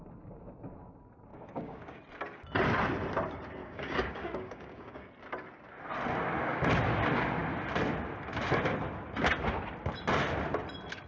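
Volvo XC60 rolling over in a crash test, its body crashing down onto the pavement and tumbling. There is a heavy impact about three seconds in, then a longer run of repeated crashes, bangs and scraping.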